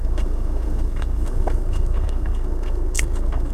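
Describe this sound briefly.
Close-up chewing of a mouthful of flour-tortilla burrito, with scattered small mouth clicks, over a steady low rumble inside the car.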